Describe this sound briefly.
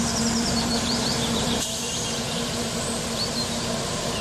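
Street sweeper truck at work.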